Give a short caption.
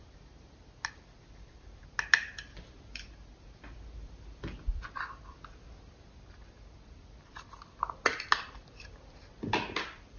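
Plastic spatula scraping and tapping at pressed eyeshadow in a compact palette, a scattered run of small scratches and clicks.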